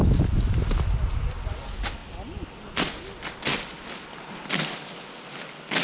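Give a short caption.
Leaves and vines rustling heavily as someone pushes through thick undergrowth, with a low rumble on the microphone.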